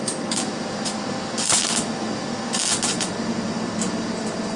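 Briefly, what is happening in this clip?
Irregular sharp clicks and taps of a welding gun and steel being handled between welds, over a steady low hum.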